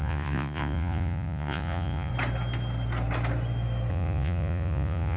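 Heavy equipment engine running steadily, with scattered knocks and rattles over it.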